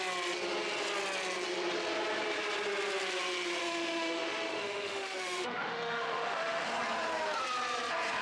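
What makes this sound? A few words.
race car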